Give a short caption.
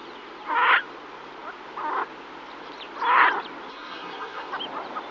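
Female yellow-billed pintail calling to her ducklings.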